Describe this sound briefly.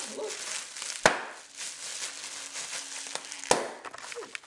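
Clear plastic wrapping crinkling and rustling as it is handled and pulled off an item by hand.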